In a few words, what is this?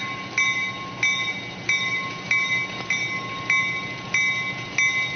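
locomotive bell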